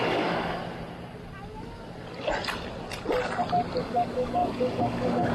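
Minelab Equinox 800 metal detector giving a quick run of short beeps at two alternating pitches as the coil is swept over a freshly scooped hole in wet sand, an unsteady target whose ID jumps around. Before the beeps, surf wash and a couple of sharp knocks.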